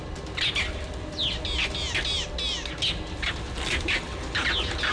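Shrill animal calls: many short, overlapping high-pitched cries, several of them falling in pitch, coming thickly through the middle and again near the end.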